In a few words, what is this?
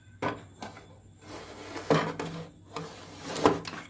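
handling noise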